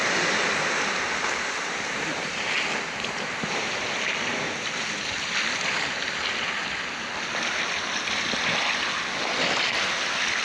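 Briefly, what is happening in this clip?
Water poured from a bucket onto the hot embers of a campfire, splashing and hissing steadily as it flashes to steam, which puts the fire out.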